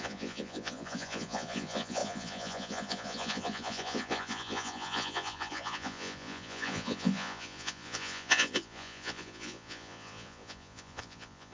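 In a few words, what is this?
pouring water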